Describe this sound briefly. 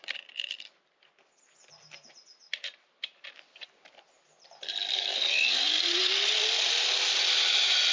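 Scattered light clicks and clatter of tools and a grinder disc being handled.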